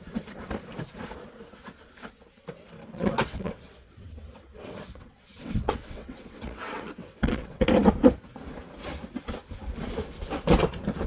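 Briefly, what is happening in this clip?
A large white roofing sheet rustling as it is unrolled and dragged across a steel roof frame, with irregular knocks and bumps against the frame.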